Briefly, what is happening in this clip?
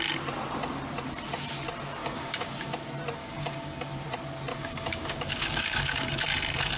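Cabin noise of a Honda Freed Hybrid driving slowly.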